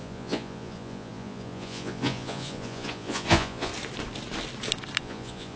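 Cardboard jigsaw puzzle being handled on a wooden floor: a handful of scattered taps and knocks, the loudest about halfway through, over a faint steady low hum.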